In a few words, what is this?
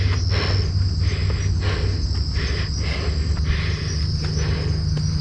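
footsteps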